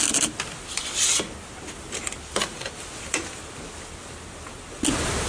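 A tape measure being handled against a stack of planed pine boards: a brief rustle of the blade, then a few sharp, isolated clicks with near silence between them.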